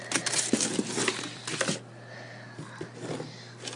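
Crinkling and rustling of packaging being handled: the plastic-bagged instruction sheet and the cardboard box. The rustling is busiest in the first two seconds, then dies down to a few light ticks.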